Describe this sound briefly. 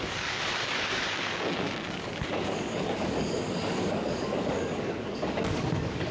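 Aerial firework shells bursting overhead.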